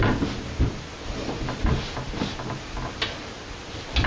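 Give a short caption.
Hands kneading herb pasta dough on a stainless steel worktop: irregular soft thumps and knocks as the dough is pressed and pushed against the metal, a few of them sharper.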